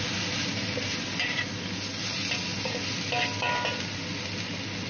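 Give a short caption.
Red onion chunks and minced pork sizzling in a hot wok, with a metal spatula repeatedly scraping and clinking against the pan as the stir-fry is tossed.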